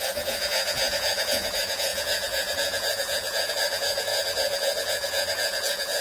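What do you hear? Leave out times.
Jensen 20G model steam engine running steadily at speed on steam, belt-driving a small generator: a fast, even patter of exhaust beats and mechanical clatter over a steady whir.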